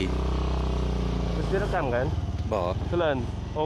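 Motorcycle engine running steadily while being ridden, with a voice calling out three times over it in the second half.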